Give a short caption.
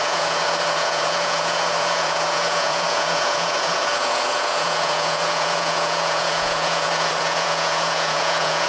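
Small electric angle grinder running steadily with its disc against a metal brake caliper bracket, grinding down the underside of the bracket.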